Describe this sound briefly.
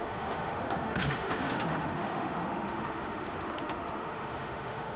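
Clicks and knocks from the Peterbilt 357's cab door and step area as someone climbs up into the cab.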